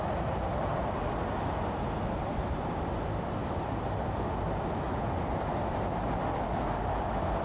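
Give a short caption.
Steady rushing of water, with a low rumble underneath.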